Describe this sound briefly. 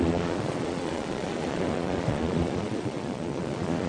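Ocean waves washing onto a shore.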